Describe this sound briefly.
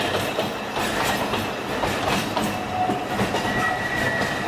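Alishan Forest Railway narrow-gauge train running, its wheels clacking over the rail joints.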